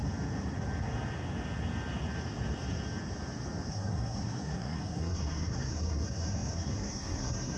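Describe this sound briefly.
Steady low rumble of distant city road traffic heard from high above.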